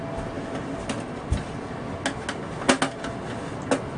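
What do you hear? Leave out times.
Scattered light clicks and metallic taps of small screws being worked out with a hand screwdriver and the steel bottom plate of a Sony CMT-HPZ9 mini hi-fi being handled.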